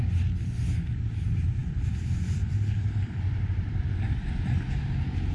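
Street ambience: a steady low rumble of car traffic.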